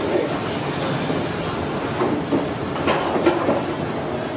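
Steady hissing background noise of a busy street-food kitchen, with faint voices and a couple of light clicks of plates being handled.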